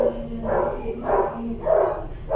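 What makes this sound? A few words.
dog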